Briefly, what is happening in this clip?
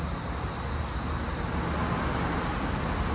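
Insects chirping in a steady high-pitched trill, over a low steady hum.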